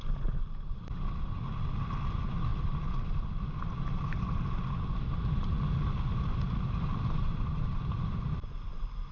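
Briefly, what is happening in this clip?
Wind buffeting the microphone over the rumble and crunch of mountain-bike tyres rolling on a gravel track.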